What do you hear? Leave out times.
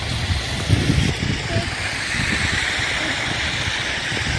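Traffic on a wet, snowy road.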